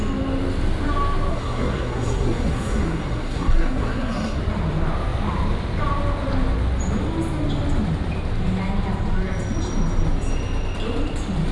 Chiayi Station, Chiayi City, Taiwan - Outside the station hall
Outside the station hall